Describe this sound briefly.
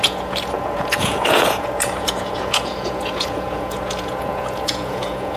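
Close-miked eating sounds of fish curry and rice.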